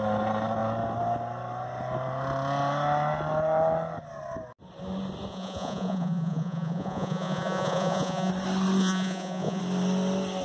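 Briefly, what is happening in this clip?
Historic rally car engines accelerating hard on a special stage.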